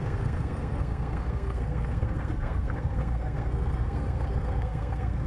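CubCrafters Carbon Cub's engine and propeller running during the landing rollout on the runway, heard from inside the cockpit as a steady low drone.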